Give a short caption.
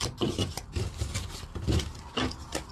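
A deck of tarot cards being shuffled by hand: an irregular run of card clicks, slides and rubbing.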